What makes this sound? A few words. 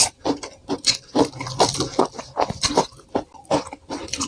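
chewing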